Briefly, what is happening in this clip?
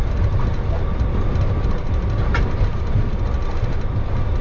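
A light locomotive running along the line, heard from inside its cab: a steady low rumble of the locomotive and its wheels on the rails. A few short sharp ticks come through.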